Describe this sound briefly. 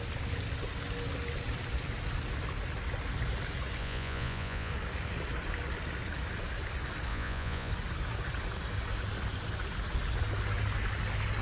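Water from a backyard koi pond's small rock waterfall and fountain jet splashing steadily into the pond, a continuous trickling that gradually gets louder.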